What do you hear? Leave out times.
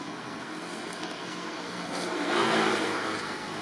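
A motor vehicle passing.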